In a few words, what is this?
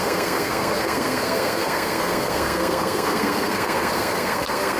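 ambient noise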